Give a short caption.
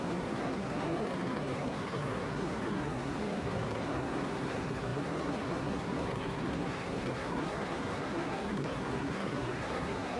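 Freefall wind rushing over a skydiver's camera microphone.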